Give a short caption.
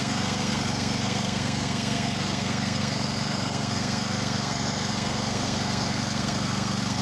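Small Briggs & Stratton gasoline engine of a compact mini excavator, running steadily without revving.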